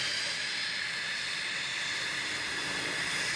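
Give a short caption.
F-16 fighter jet's engine running on the ground: a loud, steady roar with a high whine.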